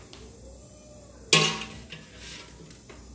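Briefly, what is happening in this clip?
Fork and air fryer basket clinking as potato wedges are pushed out onto a metal serving platter: a few faint clicks.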